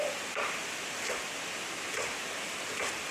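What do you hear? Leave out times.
Chef's knife slicing red bell pepper on a plastic cutting board.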